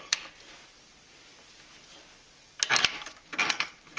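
Bench vise being cranked down on a pair of steel sockets to press the bushing out of a lower control arm: metallic clinks and clanks of tools, a couple right at the start, then a quiet stretch, then three quick bursts of clinking in the last second and a half.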